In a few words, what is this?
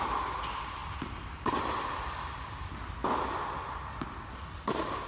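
tennis ball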